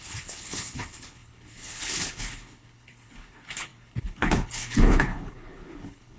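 An old wooden interior door being handled and opened: scattered clicks and knocks, with the loudest knocks and a short creak a little past the middle.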